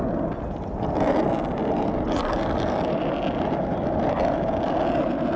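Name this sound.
skateboard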